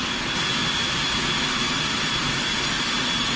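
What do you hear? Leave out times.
Electric food processor running steadily, a loud rushing noise with a thin high whine.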